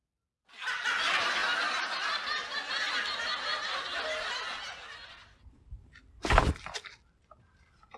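A crowd laughing, starting just under a second in and fading out by about five and a half seconds. A single short, loud thump follows about a second later.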